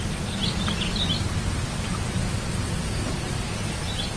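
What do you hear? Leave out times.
Outdoor ambience.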